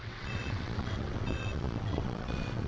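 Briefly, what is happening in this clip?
Airflow buffeting the microphone of a paraglider in flight, overlaid with a variometer beeping in rapid, short, high tones, the beep pattern that signals the glider is climbing in lift.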